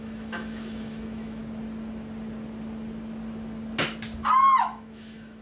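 A Bug-A-Salt salt-shooting gun fires once at close range into the neck, a single sharp snap about three and a half seconds in, followed at once by a short, loud yelp from the woman who is hit.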